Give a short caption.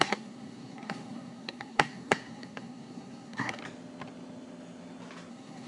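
Scattered light clicks and taps in small clusters, from handling the camera, over a steady low hum from the switched-on Flying Bear Ghost 3D printer.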